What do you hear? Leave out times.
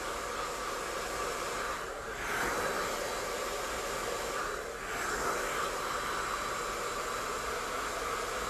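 Hair dryer fitted with a diffuser blowing steadily on curly hair.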